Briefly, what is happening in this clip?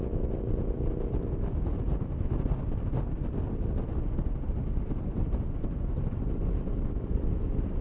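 Kawasaki Z900's inline-four engine running at highway speed under heavy wind noise, its note rising in pitch several times as it pulls.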